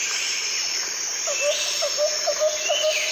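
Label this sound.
birds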